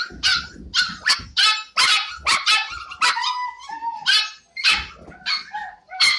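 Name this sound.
dog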